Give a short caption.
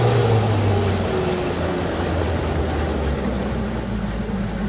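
Dump truck's diesel engine running steadily under load as the truck climbs a muddy dirt hill.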